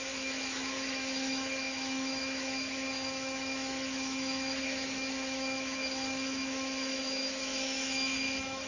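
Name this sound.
electric motor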